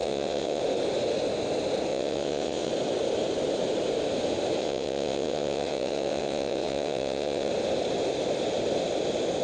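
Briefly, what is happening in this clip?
Water pouring over a low-head dam spillway: a steady, even rush of falling water.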